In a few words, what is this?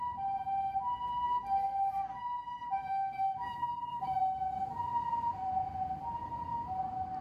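ambulance siren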